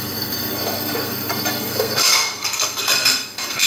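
Dishes and cutlery clattering at a kitchen sink: a steady hum for the first half, then a quick series of sharp clinks and knocks.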